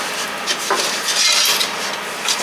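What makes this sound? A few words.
wood scraping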